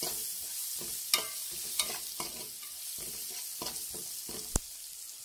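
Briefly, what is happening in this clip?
Onions and whole biryani spices frying in oil in a metal pot.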